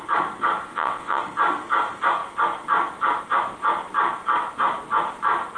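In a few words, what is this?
model locomotive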